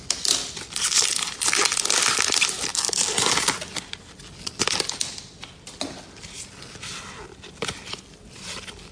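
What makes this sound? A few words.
pack wrapper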